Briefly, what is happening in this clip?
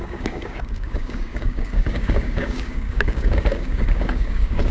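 Pivot Switchblade full-suspension mountain bike riding fast over a stony singletrack: a steady low rumble of tyres rolling on rock and dirt, with frequent rattles and knocks as the wheels hit stones.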